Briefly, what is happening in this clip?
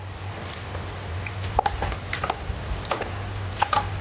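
A utensil knocking and scraping against a stainless steel pot as a thick, creamy salad is stirred: irregular light clicks and knocks over a steady low hum.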